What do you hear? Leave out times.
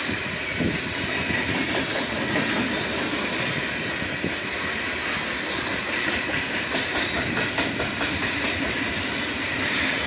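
Freight cars of a Union Pacific train creeping along at walking pace and coming nearly to a stop, with a steady high-pitched wheel squeal.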